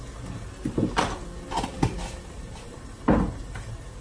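Small kitchen containers being handled and set down on a counter: a few light knocks and clicks, then one sharp knock a little over three seconds in.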